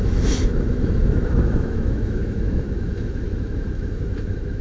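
Steady low rumble of a moving vehicle's engine and road and wind noise, easing a little about halfway through.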